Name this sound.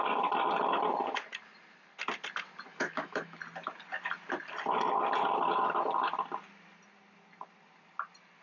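coffee maker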